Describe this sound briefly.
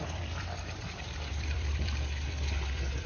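Water running from a garden hose into a partly filled swimming pool, a steady faint pouring, under a low rumble.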